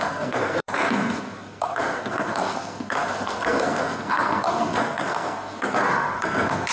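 Table tennis rally: the ball clicking sharply off rubber bats and the table in quick back-and-forth strokes, about two a second, with more ball clicks from a second table rallying in the same hall.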